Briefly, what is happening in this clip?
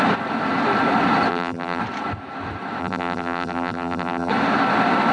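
Steady hum and hiss of the space station cabin's ventilation fans and equipment, with a thin steady whine, in a closed module.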